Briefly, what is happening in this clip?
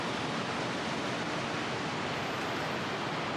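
BTS Skytrain electric train running along the station track, a steady rushing noise.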